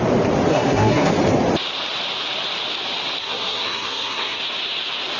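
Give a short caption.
Heavy hail pelting down on pavement and surfaces, a dense steady hiss of hailstones striking.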